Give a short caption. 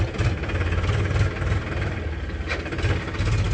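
Powertrac Euro 50 tractor's diesel engine running steadily as the tractor drives along.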